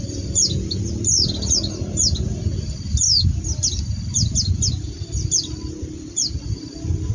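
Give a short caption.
White-eye (pleci) calling.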